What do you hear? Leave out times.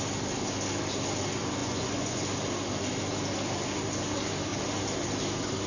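Steady rush and trickle of water circulating through aquarium filtration, with a steady low hum beneath it.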